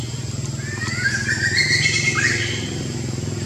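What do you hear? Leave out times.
A small motorcycle engine running nearby, its low pulsing rumble growing louder and holding steady. A few short high chirps sit over it.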